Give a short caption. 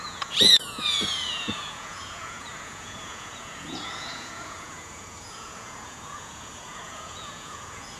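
Rainforest dawn chorus.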